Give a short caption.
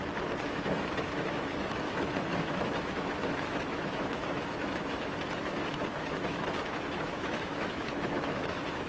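Steady rain falling on a surface, an even hiss with no breaks or changes.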